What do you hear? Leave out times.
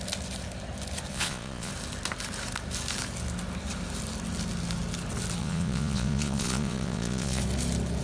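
Black plastic shipping bag crinkling and crackling as hands handle and open it, in scattered crinkles and clicks mostly in the first two-thirds, over a steady low rumble.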